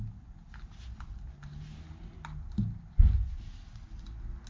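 Hands working a rubber seal into a brake caliper: scattered light clicks and handling noises, with a dull thump about three seconds in.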